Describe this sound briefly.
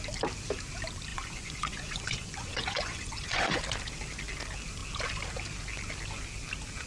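Water splashing and dripping in short, scattered bursts as a wooden boat is pushed off with a pole and moves away.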